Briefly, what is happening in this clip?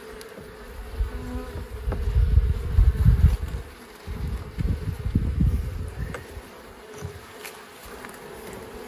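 Honey bees humming steadily over an open hive as its frames are worked.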